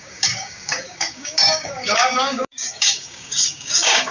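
Long metal tongs and a ladle clinking and scraping against a large karahi as mutton in gravy is stirred, in irregular knocks.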